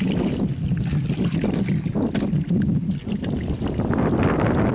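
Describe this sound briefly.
Steady low rumble of wind buffeting the microphone outdoors, with a few faint wet clicks as hands dig through soft mud.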